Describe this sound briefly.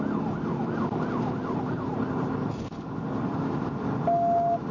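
Police car siren on a patrol car in pursuit, heard from inside the car.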